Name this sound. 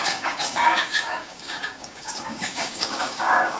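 dog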